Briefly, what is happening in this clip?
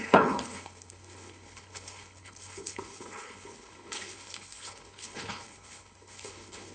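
Fir sprigs rustling, their needles brushing and crackling as they are tucked into an advent wreath and bound on with wire.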